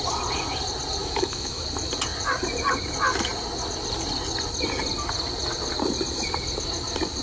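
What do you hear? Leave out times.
Steady, high, pulsing insect chorus, with a few sharp clicks and short bursts of chirping.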